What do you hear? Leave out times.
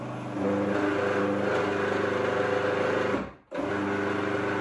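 Electric food processor running in three bursts, with two short stops between them, blending a stiff ginger cookie dough with coconut oil. Its motor hum is steady in pitch.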